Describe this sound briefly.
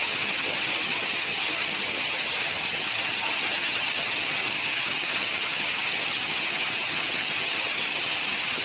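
Steady rush of a broad, many-tiered waterfall cascading over limestone terraces, an even, unbroken roar of water.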